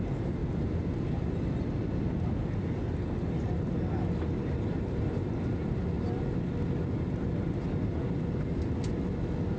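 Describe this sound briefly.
Airliner cabin noise on final approach: a steady rumble of jet engines and airflow with a steady hum over it.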